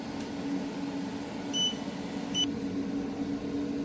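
OCA vacuum laminator running with a steady hum, with two short high beeps from its control panel a little under a second apart near the middle.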